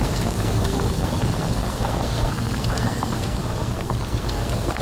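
Steady low background rumble with scattered faint clicks of chopsticks and tableware at a restaurant table.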